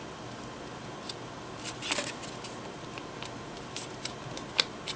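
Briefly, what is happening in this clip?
A sheet of origami paper being folded and creased by hand.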